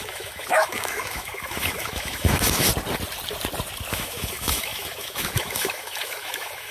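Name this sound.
dog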